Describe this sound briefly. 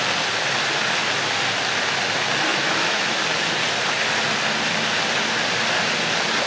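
Ornamental pond fountains spraying jets of water that fall back onto the pond surface: a steady, even rush of splashing water.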